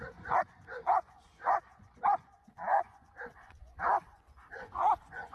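German Shepherd barking hard and repeatedly, about two barks a second, while held back by its collar. This is a protection dog showing active aggression on the watch command.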